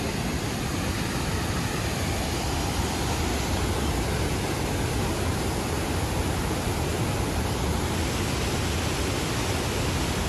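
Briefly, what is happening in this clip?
Waterfall and rapids of a river in flood: a steady, loud rush of water pouring over the rocks.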